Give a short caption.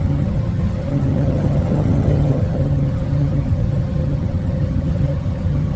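Kawasaki Ultra 310LX-S personal watercraft engine running steadily, a deep hum with a higher whine that wavers slightly in pitch.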